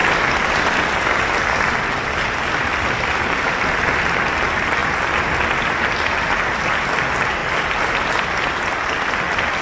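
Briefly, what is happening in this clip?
Audience applauding in a concert hall.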